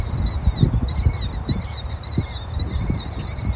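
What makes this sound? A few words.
bird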